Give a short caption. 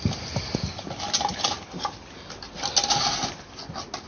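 Puppies play-fighting: claws clicking and scrabbling on paving slabs in irregular bursts, with short puppy noises mixed in.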